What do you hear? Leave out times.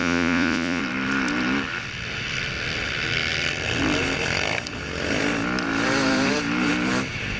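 Dirt bike engine heard from on board, revving up and falling back over and over as the rider accelerates and shifts, over heavy wind and track noise. Other dirt bikes are running just ahead.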